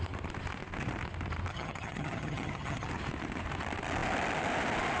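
A fireworks display with many shells going off at once, rapid crackling pops over a low rumble. About three and a half seconds in, this gives way to a denser, steady rushing noise.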